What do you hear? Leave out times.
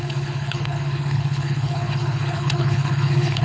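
Distant diesel locomotive approaching.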